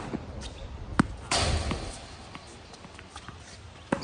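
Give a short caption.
Tennis balls being hit and bouncing on a hard court.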